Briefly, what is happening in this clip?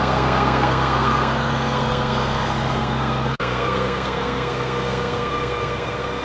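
Kubota Super 110A tractor's diesel engine running steadily, with its pitch shifting abruptly a few times.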